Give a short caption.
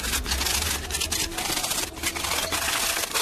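Hand sanding of a steel knife blade made from a used disc blade: short, uneven scraping rubs of abrasive on the metal. Faint wavering cooing of pigeons in the background.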